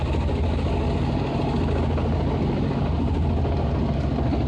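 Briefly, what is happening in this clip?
Robinson R44 Raven II helicopter in flight, heard from inside the cabin: a loud, steady low drone of its piston engine and rotor.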